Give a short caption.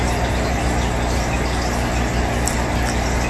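Steady low hum with a faint hiss of moving water: a home aquarium's equipment running.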